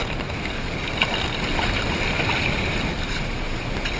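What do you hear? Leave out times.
Sea kayak paddling through choppy water: quiet, steady splashing and lapping against the hull as the paddle blades dip.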